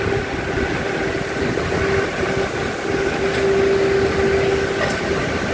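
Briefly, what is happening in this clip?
Steady city street background noise: a low rumble with a constant droning hum at a fixed pitch.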